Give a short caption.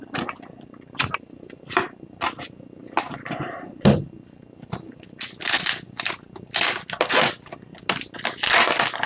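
Foil wrapper of a hockey card pack crinkling and tearing open.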